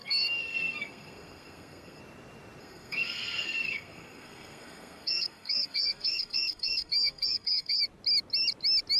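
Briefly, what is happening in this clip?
Eagle calling.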